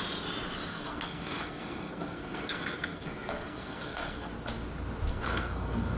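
Metal spoon clinking against a ceramic bowl, a few light, separate clicks.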